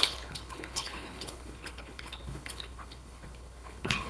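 Crab shells cracking and clicking as boiled crab legs are broken apart and picked by hand, with a louder burst of cracking right at the start. After it come scattered small clicks, and a short cluster of them about four seconds in.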